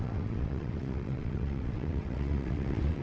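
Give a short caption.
Freight cars rolling across a steel trestle: a steady, dense rumble of wheels on rail with some clickety-clack.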